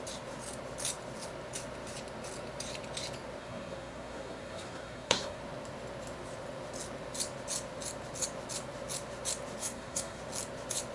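Colored pencil being turned in a small handheld metal sharpener, the blade shaving the wood in short scraping strokes that come faster in the last few seconds. One sharp click about halfway through.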